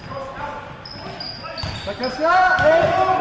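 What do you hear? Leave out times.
A basketball game in an echoing sports hall: the ball bouncing on the wooden floor and sneakers squeaking in short high chirps.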